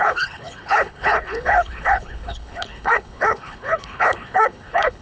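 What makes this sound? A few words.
dog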